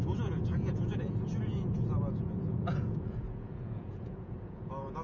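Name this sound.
car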